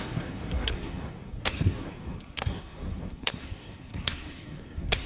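Jump rope slapping a gym floor during side swings: a sharp slap a little more than once a second, evenly spaced.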